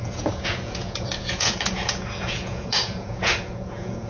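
A metal spoon clinking and scraping against a stainless steel mixing bowl while frosting is stirred: a handful of sharp, irregular clicks, the loudest about three seconds in.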